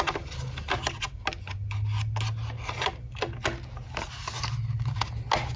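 Short plastic-and-metal clicks and knocks from a Dell docking station's Thunderbolt module being handled and fitted onto the dock body. A sharper click comes about five and a half seconds in. A faint low hum runs underneath.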